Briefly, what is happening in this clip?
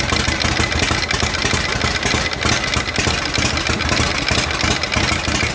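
1999 Harley-Davidson FXSTC Softail Custom's 45-degree V-twin idling, the Harley three-beat (sanbyoshi) lope at a steady level throughout. The idle is super slow, so slow you can't tell whether it will stall or keep running.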